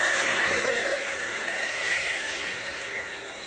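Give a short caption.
Bachmann model train running along the track through a truss bridge.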